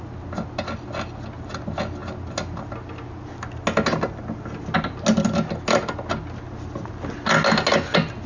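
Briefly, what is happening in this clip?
Metal hand tool clicking and rattling as a spark plug is threaded into the two-stroke engine's cylinder and tightened with a plug wrench: scattered clicks and short rattling spells.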